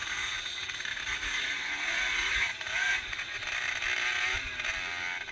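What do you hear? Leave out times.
Small racing motorcycle engine heard from the rider's helmet, revving up and down continuously as it is ridden hard over a bumpy grass-and-dirt track. A low rumble runs underneath, and a few sharp knocks come from bumps.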